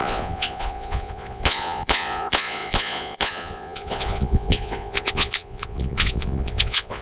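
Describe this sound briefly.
Pistol shots fired in quick runs at steel plates, each hit answered by the clang and ring of the struck steel.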